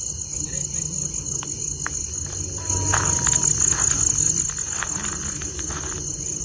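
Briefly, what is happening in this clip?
Night insects (crickets) chirping in a steady, high, pulsing drone, with footsteps and light clicks on a dirt forest path.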